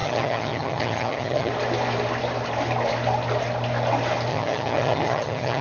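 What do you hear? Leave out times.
Hot tub running its 10-minute cycle: water trickling and splashing steadily over a low, even hum from the pump.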